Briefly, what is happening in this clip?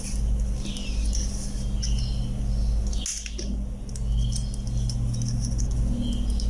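Light clicks and small scrapes of a car remote key's push switch and circuit board being handled and fitted into place.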